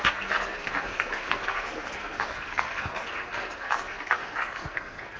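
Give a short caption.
Congregation applauding, many hands clapping.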